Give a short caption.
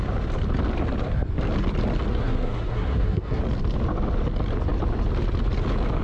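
Wind rushing over the camera microphone at speed, over the rumble of knobby tyres on dirt and roots and a steady rattle from the full-suspension mountain bike as it runs fast downhill.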